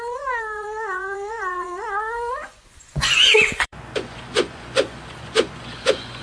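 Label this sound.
cat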